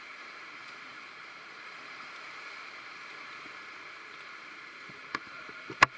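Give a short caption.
Indoor swimming pool ambience: a steady wash of splashing water from freestyle swimmers, echoing in the pool hall.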